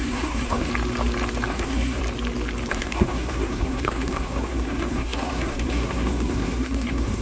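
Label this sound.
frying eggs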